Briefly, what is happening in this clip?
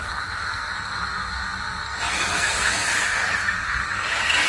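1:14 scale radio-controlled Mercedes Zetros truck driving on paving stones, its drive whining higher and lower as its speed changes. It goes quiet briefly a few times as the truck stops.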